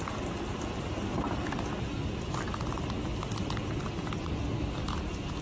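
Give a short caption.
Steady low rumble of a car's engine running.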